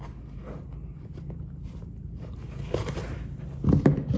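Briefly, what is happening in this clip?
Canvas-and-leather tool belt being handled over a wooden workbench: rustling and scraping of the fabric and leather.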